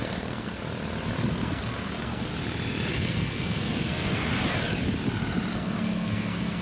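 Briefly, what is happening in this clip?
A vehicle engine's steady drone with road and wind noise, heard while moving along a town street. Passing traffic swells and fades now and then.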